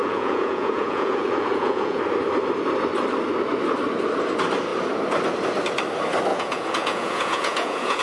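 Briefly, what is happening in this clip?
Konan Railway 7000-series electric train (ex-Tokyu 7000) passing, its wheels clattering over the rail joints in quick runs of clicks.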